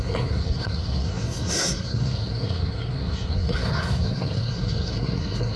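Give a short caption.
Steady high-pitched insect drone.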